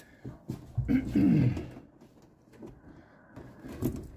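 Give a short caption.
Plastic heater housing being pushed and worked into place against a car's firewall: scattered light knocks, clicks and rubbing from the plastic case and hands.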